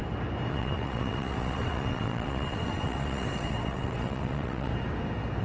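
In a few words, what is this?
traffic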